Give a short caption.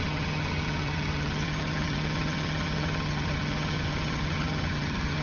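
Mercury 6 hp auxiliary outboard motor running steadily, pushing the boat along: a steady, noisy engine drone.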